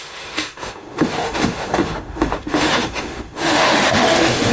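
Cardboard box being handled and opened by hand: light scuffs and taps, then from about three and a half seconds in a steady rustling, scraping noise of the box and its wrapping that grows louder toward the end.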